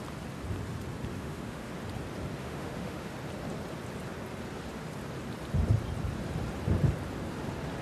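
Steady rain with low thunder rumbles, two of them louder in the second half.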